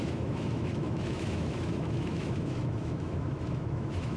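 Steady rumble inside a moving vehicle, with gusty rear-flank downdraft wind buffeting it and rain on the windshield. The windshield wipers are sweeping, and a brighter hiss swells about once a second.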